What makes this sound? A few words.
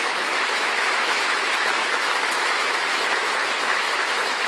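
audience applause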